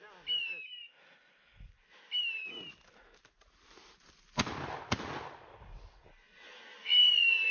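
Two shotgun shots about half a second apart, each trailing off in a short echo, during woodcock hunting. Short high whistle blasts come before the shots, and a longer, slightly falling whistle blast near the end is the loudest sound.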